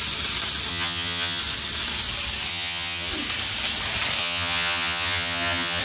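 Pieces of rabbit meat sizzling as they fry in frying pans: a steady hiss that grows a little louder about three and a half seconds in.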